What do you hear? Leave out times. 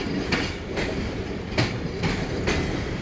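Tezrao Express passenger train running steadily along the track, heard from an open coach doorway: a constant rumble and wind noise with a fast, irregular clatter of wheels over rail joints.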